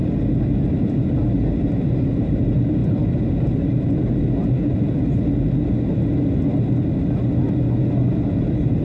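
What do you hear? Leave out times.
Airliner cabin noise from a window seat: the steady low rumble of jet engines and airflow, with a faint steady high whine above it.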